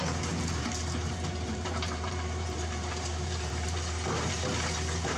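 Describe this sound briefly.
A mini excavator's diesel engine runs steadily while bucketloads of demolition rubble (broken brick, concrete and wood) are dumped into a steel dump-truck bed. The dumps crash and rattle several times.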